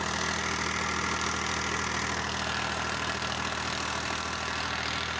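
Powertrac 439 Plus tractor's three-cylinder diesel engine running steadily at an even pitch while working a 7-foot rotavator.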